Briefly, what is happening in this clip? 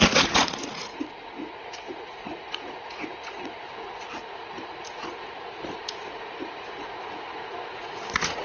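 Close-up biting and chewing of hard buckwheat chunks.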